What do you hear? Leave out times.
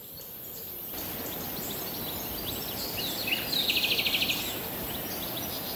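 Fast glacial meltwater river rushing over gravel, a steady wash of water noise.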